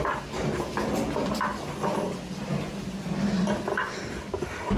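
A metal spoon and a plastic scoop scrape and clink against a wooden pilão and an aluminium bowl as ground annatto powder is scooped out, in several short, separate clinks and scrapes, with a louder low knock near the end.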